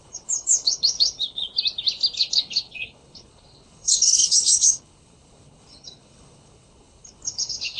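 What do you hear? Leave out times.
Songbirds singing: a string of short, high chirping and trilling phrases of rapid notes.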